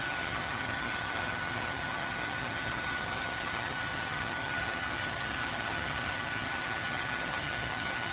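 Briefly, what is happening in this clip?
Jet engines of a three-jet Mack show truck idling with a steady high whistle over a broad rush.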